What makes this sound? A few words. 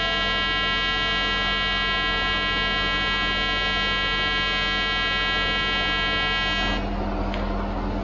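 welding arc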